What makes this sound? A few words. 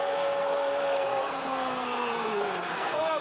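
commentator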